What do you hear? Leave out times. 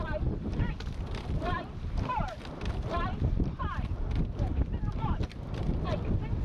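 Wind buffeting the microphone and water rushing past a racing rowing shell, with short, repeated shouts over the top of it.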